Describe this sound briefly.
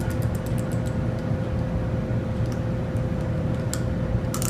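Small clockwork toy: rapid ratchet clicks while it is wound by hand.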